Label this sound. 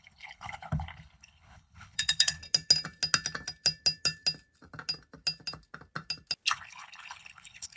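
stirring rod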